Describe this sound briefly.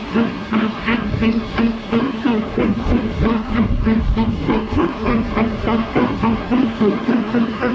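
BR Standard 9F two-cylinder 2-10-0 steam locomotive approaching under steam, with a steady rhythm of exhaust beats and hiss.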